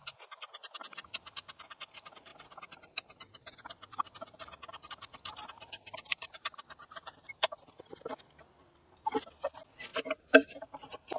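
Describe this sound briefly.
A T-handle hand auger boring into a round wooden pole, its bit scraping through the wood in a fast, faint run of clicks as it is turned.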